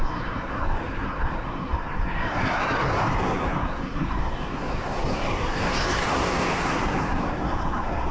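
Cars passing on a street: one swells and fades about two and a half seconds in, a second about five and a half seconds in, over a steady low rumble.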